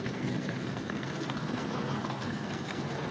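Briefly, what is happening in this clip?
A 5-inch gauge de Winton-type vertical-boiler steam locomotive running along miniature railway track.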